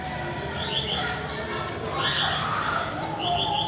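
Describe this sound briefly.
Animal sounds.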